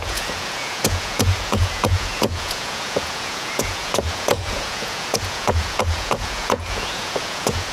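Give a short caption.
A hatchet chopping and shaping a small block of wood braced on a log.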